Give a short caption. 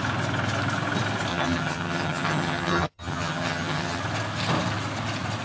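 New Holland diesel tractor running steadily as it pulls a Kartar Speed Baler working through dry straw.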